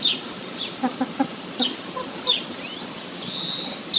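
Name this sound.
chicken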